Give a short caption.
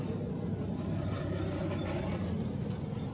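Outdoor background noise with a motor vehicle engine running.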